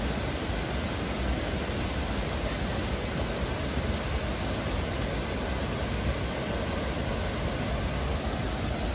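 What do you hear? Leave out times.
Steady, unbroken rush of the Benang Kelambu waterfall, water cascading and flowing in a constant even hiss.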